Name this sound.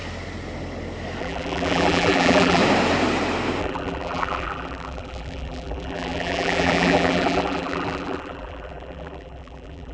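waves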